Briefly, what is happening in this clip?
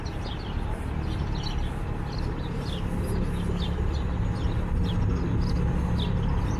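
City street traffic going by.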